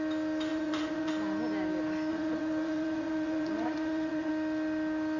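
A steady, unwavering hum at one even pitch with several overtones, with faint distant voices underneath.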